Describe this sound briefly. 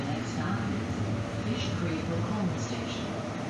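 Electric light rail train running from the front cab.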